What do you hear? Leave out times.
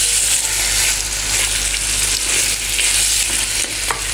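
Potato and eggplant curry sizzling in a pan while a wooden spatula stirs it, with a steady hiss and scraping strokes of the spatula against the pan.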